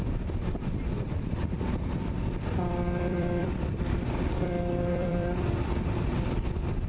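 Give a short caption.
Steady low rumble of a boat under way with wind on the microphone. Over it, horn blasts.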